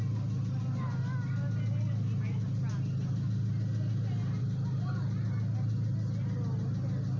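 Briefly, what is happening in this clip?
Miniature park train's engine idling with a steady low drone, while passengers chatter faintly in the background.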